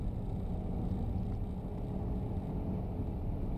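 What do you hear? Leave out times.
Hot hatch's turbocharged four-cylinder engine pulling hard in top gear at high speed, heard from inside the cabin with heavy road and wind noise.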